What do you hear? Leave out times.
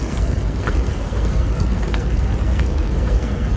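Rain falling steadily, with scattered drops tapping close by and a couple of louder taps, over a low rumble.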